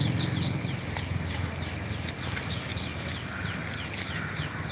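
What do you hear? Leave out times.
Birds chirping and calling in a rapid, continuous twitter.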